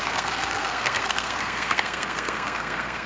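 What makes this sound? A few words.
model train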